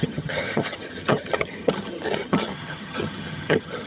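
Players' footfalls and landings on grass during a hurdle-hop drill: a few sharp thuds, the two loudest about a second in and just before the end.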